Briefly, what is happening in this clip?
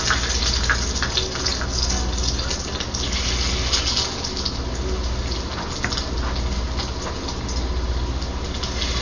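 Bacon sizzling in a cast iron skillet, a steady crackle with many sharp little pops, over a low pulsing hum.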